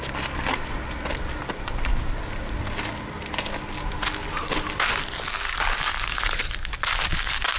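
Footsteps and scrambling on loose, crunchy rock and gravel during a steep climb, with a few sharp crunches, most of them in the last few seconds. A low steady rumble sits underneath in the first half.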